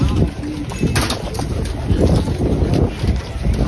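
Wind gusting on the microphone, an irregular low rumble, with scattered voices of people walking close by and a brief sharp sound about a second in.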